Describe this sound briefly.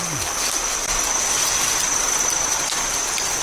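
Outdoor riverside ambience: a steady high-pitched insect drone over a faint hiss, with scattered sharp crackles from the small wood fire under the grilling catfish.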